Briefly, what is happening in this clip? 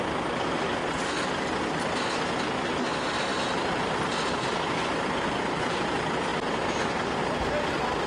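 DAF truck's diesel engine running steadily as it slowly reverses a long semi-trailer, with a few short hisses of air now and then.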